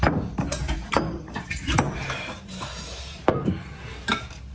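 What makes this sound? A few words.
noodle slurping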